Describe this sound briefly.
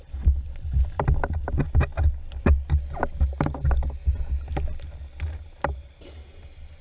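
Underwater rumble of water moving against a speargun-mounted action camera's housing, with many sharp clicks and knocks as hands handle a speared red mullet on the spear shaft.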